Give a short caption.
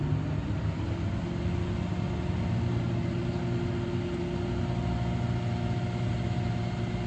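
Boom truck's engine running with the crane hydraulics working.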